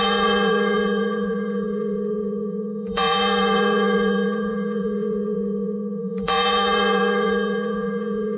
Rue Jean Jaurès, Haspres, France - Haspres - Département du Nord église St Hugues et St Achere - Tintements cloche Aîgüe.
Haspres - Département du Nord
église St Hugues et St Achere
Tintements cloche Aîgüe.